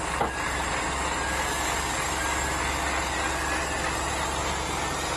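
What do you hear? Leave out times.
Mercedes Actros 3240 tipper lorry's straight-six diesel engine running steadily while it powers the tipping hydraulics, raising the steel body until the load of asphalt planings slides out onto the ground.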